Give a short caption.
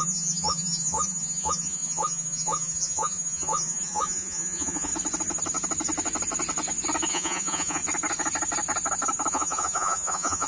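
White-breasted waterhen calling.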